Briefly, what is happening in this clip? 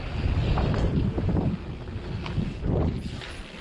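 Wind rushing over the microphone of a camera on a moving mountain bike.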